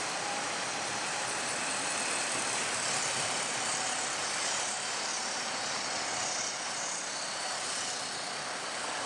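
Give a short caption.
Model trains running around a layout: a steady rolling whir and rumble from the track.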